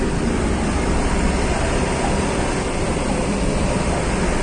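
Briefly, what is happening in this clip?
Steady engine and driving noise of a heavy vehicle heard from inside its cab, with a deep low rumble.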